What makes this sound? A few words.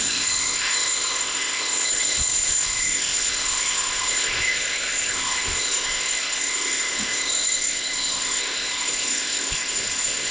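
vacuum cleaner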